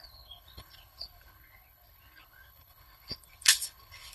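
Small knife working a thin stick by hand: one sharp crack about three and a half seconds in, followed by a few lighter clicks. Faint bird chirps underneath.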